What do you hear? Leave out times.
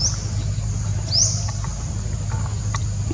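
Birds chirping.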